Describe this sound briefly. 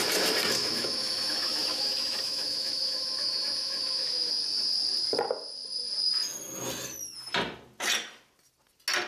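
Bowl coring machine's electric motor running loud and steady with the wood block spinning.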